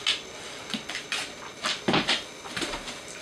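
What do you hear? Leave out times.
Young puppy moving about on carpet, sniffing and nosing at something on the floor: scattered light taps and rustles.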